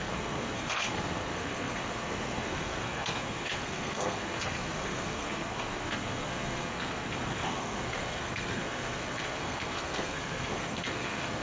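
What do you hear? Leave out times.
Old metal lamp socket being unscrewed and taken off a table lamp by hand: irregular small clicks and taps.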